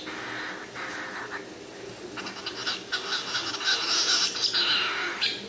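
A cockatiel nibbling at a piece of food held out to it by hand: scratchy scraping from its beak, with a run of quick pecking clicks in the second half and one sharper click near the end.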